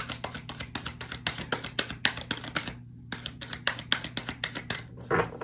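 Tarot cards being shuffled by hand: a fast run of card flicks and taps, pausing briefly about three seconds in, then stopping near the end.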